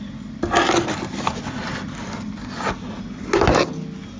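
Plastic Coffee-mate creamer tub being handled and its lid worked open: scraping and rubbing for about a second, then a sharp knock about three and a half seconds in.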